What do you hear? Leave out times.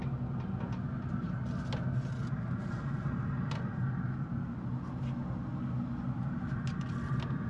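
Pit Boss pellet grill running hot at about 430°F, its combustion fan and fire giving a steady hum and rumble, with a few sharp metal clicks as pans go onto the grates.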